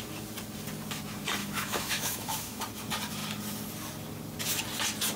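Soft paper rustles and light handling noises as the pages of a hardcover picture book are turned, a few about one and a half seconds in and more near the end, over a low steady hum.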